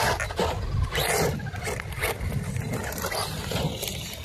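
Radio-controlled car driving on tarmac: uneven bursts of motor and tyre noise, the strongest about a second in, with a few short knocks.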